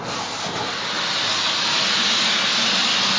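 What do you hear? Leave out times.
Suction hose of a sewer-cleaning vacuum truck drawing in water and sludge with a steady hiss.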